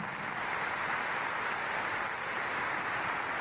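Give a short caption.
Crowd applauding.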